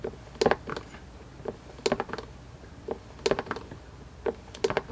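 Hand-operated fluid pump on a bottle of SAE 90 gear oil being worked by hand to fill a rear differential, giving a short click with each plunger stroke, a little over two a second and unevenly spaced.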